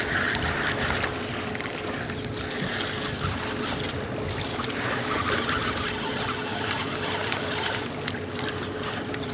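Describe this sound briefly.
A motor running steadily, a constant low hum with a thin unchanging tone, over a bed of wind and water noise with a few small clicks.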